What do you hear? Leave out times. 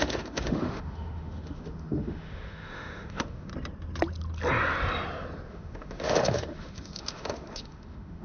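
Scattered clicks, knocks and rattles of fishing gear being handled in a plastic kayak while a small fish is unhooked in a rubber-mesh landing net and clipped into a lip gripper.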